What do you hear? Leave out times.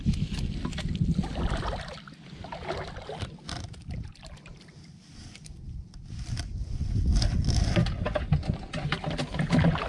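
Shallow water sloshing and splashing around rocks as a scoop net and stick are worked through it, in uneven spells with a few sharp, louder splashes.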